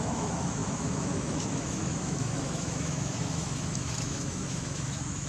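Steady outdoor background noise: a low rumble and rushing hiss with a steady high-pitched band above it, and a few faint ticks.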